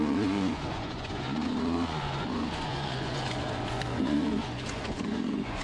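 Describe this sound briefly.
Dirt bike engine heard close up from the bike, revving up and down under constantly changing throttle as it is ridden along a trail.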